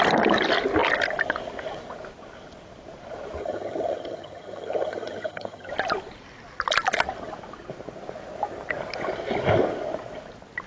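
Action camera plunging into seawater with a loud splash, then muffled underwater sound of gurgling water and a swimmer moving nearby, with sharp splashes about six and seven seconds in and a rush of bubbles near the end.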